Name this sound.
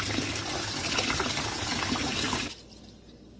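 pouring water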